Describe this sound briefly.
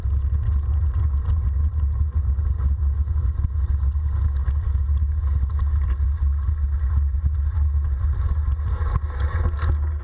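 Steady low rumble of wind buffeting a bike-mounted action camera's microphone during a fast downhill ride, with tyre noise from the gravel road underneath.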